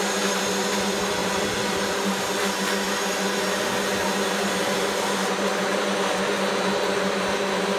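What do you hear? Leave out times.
Slipform concrete paver running as it creeps forward extruding a concrete slab: a steady machine drone with a constant low hum that does not change.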